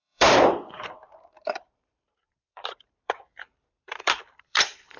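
A single pistol shot from a Shadow Systems MR920 9mm handgun about half a second in, echoing briefly. It is followed by a scattering of light clicks and clacks as the rifle and gear are handled and the rifle is brought back up.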